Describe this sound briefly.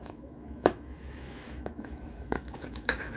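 Hands working the snap-on lid of a small clear plastic slime tub: scattered clicks and crinkles of the thin plastic.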